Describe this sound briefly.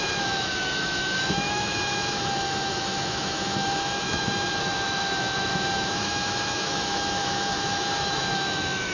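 BTMETER BT-100 vane anemometer's impeller spinning in the air blast from a ceiling vent, a steady whine over the rush of air from the Coleman basement air conditioner's blower running on low.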